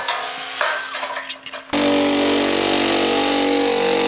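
Electric metal shears working the sheet-steel skin of a car door. A rasping, high-pitched cutting sound with a faint whine comes first. After a brief dip, from about two seconds in, the shears' motor runs with a steady hum.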